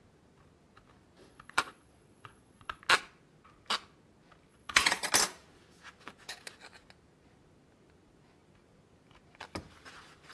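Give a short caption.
Hand aviation snips cutting thin sheet steel, about 0.8 mm thick: sharp snips and crunches at uneven intervals.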